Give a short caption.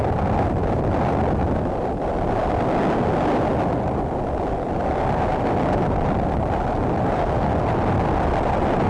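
Loud, rough wind buffeting on the camera microphone while riding down a snow slope.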